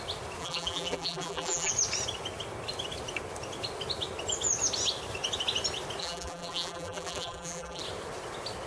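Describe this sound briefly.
Small garden songbird singing.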